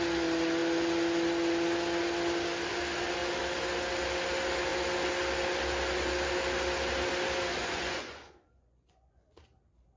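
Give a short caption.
Personal bullet-style blender running steadily, its motor whirring as it blends chopped ginger.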